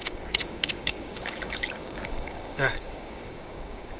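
Back of a knife blade scraping barnacles off mussel shells: a run of short, sharp scratchy clicks over a steady low rumble.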